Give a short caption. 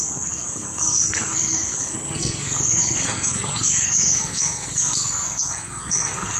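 High-pitched chirping in the forest trees, pulsing evenly.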